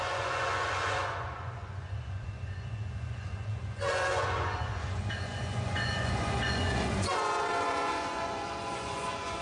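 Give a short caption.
Freight train led by two CN diesel locomotives passing close by: the horn sounds a long blast, a short one and another long one.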